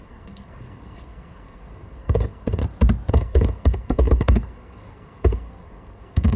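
Typing on a laptop keyboard: after a quiet start, a quick run of keystrokes lasting about two seconds, then a couple of single key presses near the end.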